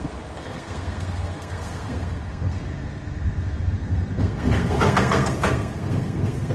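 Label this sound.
roller coaster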